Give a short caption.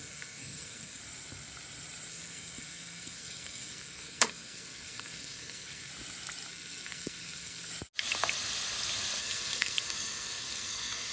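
Chicken spring rolls deep-frying in hot oil in an aluminium pot.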